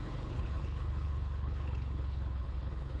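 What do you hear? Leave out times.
Motorcycle engine running while the bike is ridden, its note shifting several times as the rider eases off and opens the throttle.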